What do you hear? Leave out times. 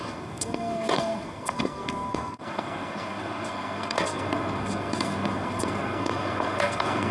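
Tennis ball struck by a racket and bouncing on a hard court: a series of sharp pops.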